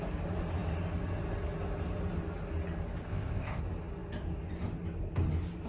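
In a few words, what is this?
lift doors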